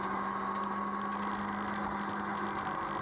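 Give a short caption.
Rover SD1 rally car's V8 engine heard from inside the cabin at speed, its revs rising and falling, over steady road and tyre noise.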